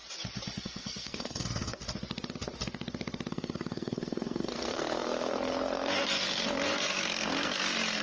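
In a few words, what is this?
motorcycle exhaust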